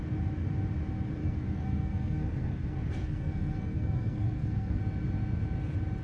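Steady cabin noise of a Boeing 787 Dreamliner in flight, heard from a window seat: a low engine and airflow roar with a few steady hums above it, one of them faintly pulsing.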